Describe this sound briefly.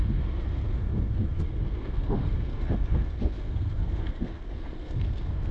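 Wind buffeting the microphone of an on-board GoPro action camera while riding a gravel bike, a steady low rushing noise.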